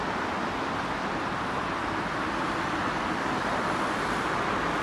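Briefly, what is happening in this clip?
Train rolling into the station.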